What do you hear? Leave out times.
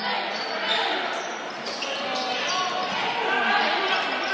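Basketball dribbling and bouncing on a hardwood gym floor during play, mixed with players and spectators talking and calling out, echoing in a large gymnasium.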